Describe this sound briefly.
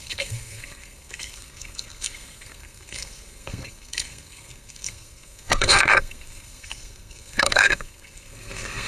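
Sea kayak paddled through shallow water: faint paddle drips.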